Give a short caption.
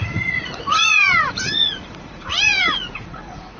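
Cats meowing over and over.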